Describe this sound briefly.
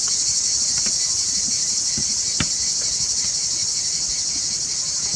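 A steady high-pitched chorus of chirping insects, such as crickets, with a few faint taps of chalk on the blackboard as lines are drawn.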